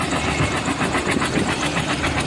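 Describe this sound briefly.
Helicopter engine and rotor running steadily, with a fast, even beat of the blades.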